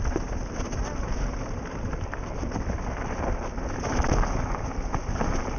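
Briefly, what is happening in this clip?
Wind buffeting a helmet-mounted camera's microphone, with tyres crunching and the mountain bike rattling over a rough dirt and gravel trail.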